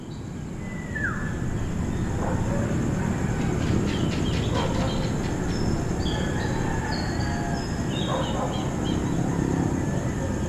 Soundscapes > Urban
250731 050936 PH Dawn chorus and sunrise in Filipino suburb
Dawn chorus and sunrise in a Filipino suburb. I made this recording at about 5:15AM, from the terrace of a house located at Santa Monica Heights, which is a costal residential area near Calapan city (oriental Mindoro, Philippines). One can hear the atmosphere of this place during sunrise, with some crickets, dawn chorus from local birds, roosters and dogs barking in the distance, some human voices and activities, a vehicle passing by (at #3:18), as well as some distant fishermen’s motorboats and traffic hum. At about #11:25, the cicadas slowly start to make some noise, and the bell from the nearby church starts ringing at #16:53. Recorded in July 2025 with a Zoom H6essential (built-in XY microphones). Fade in/out applied in Audacity.
ambience, atmosphere, barking, bell, birds, Calapan-city, calm, chirping, chorus, church, church-bell, cicadas, crickets, dawn, dawn-chorus, dogs, field-recording, general-noise, morning, motorboat, motorboats, Philippines, residential, soundscape, suburban, sunrise, vehicles, voices